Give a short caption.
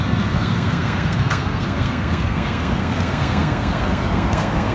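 Steady low background rumble with a few sharp metal clinks of a wire noodle strainer and tongs against a stainless-steel broth pot.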